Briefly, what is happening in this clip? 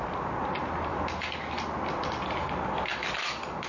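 Scattered sharp plastic clicks and handling noises from a wheelchair joystick's plastic housing being prised apart and turned in the hands, over a steady background hiss.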